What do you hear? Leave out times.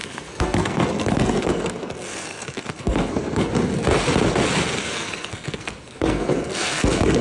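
Mortar fireworks going off in volleys.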